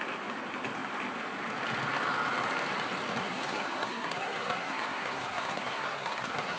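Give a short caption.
OO gauge model trains running on the layout's track: a steady rattle of small wheels on rails with fine rapid clicks.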